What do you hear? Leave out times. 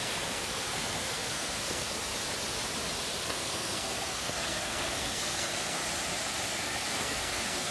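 Waterfall pouring down a granite rock face into a deep plunge pool: a steady rushing hiss of falling water with little low rumble.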